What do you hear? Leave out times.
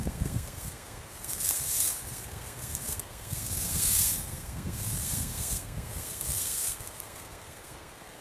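Footsteps swishing through tall dry grass, with irregular rustling of grass and clothing and occasional low rumbles.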